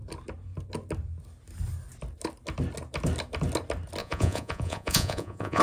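Hydraulic knockout punch being pumped against a steel electrical panel wall: a run of irregular sharp clicks, then a louder crack near the end as the punch cuts through the metal.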